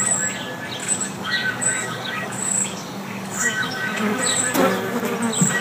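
Yellowjacket wings buzzing in a low, steady hum as the wasps feed on a chunk of chicken and fly off. Short high chirps repeat about twice a second.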